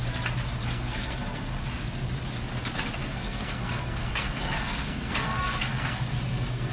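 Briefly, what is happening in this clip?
Busy supermarket background.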